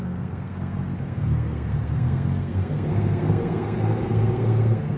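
A car driving past on the street, its engine and tyres growing louder from about half a second in and easing off near the end.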